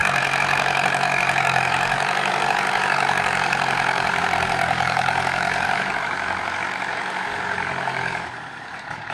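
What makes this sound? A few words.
tractor engine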